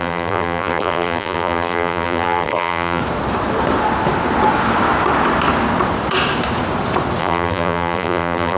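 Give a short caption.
Irregular clicks and knocks of a Phillips screwdriver and gloved hands on the plastic air-filter housing lid while its four self-tapping screws are undone.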